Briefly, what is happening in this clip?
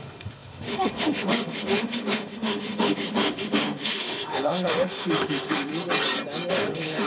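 Back-and-forth scrubbing on a barbecue grill.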